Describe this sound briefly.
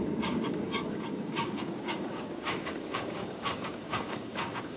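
5-inch gauge live-steam model of a South African Railways class 23 4-8-2 running: a quick, even beat of exhaust chuffs over a steady hiss of steam.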